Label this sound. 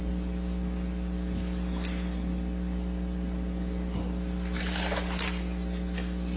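mains hum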